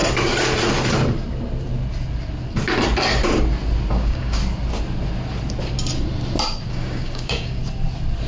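Metal surgical instruments clinking and clattering against each other or a metal tray: a burst of quick clinks at the start, another about two and a half seconds in, then a few single clinks.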